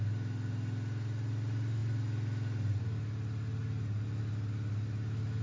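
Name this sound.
ATV engine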